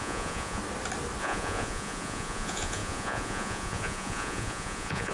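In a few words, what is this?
computer keyboard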